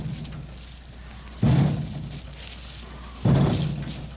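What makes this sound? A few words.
banging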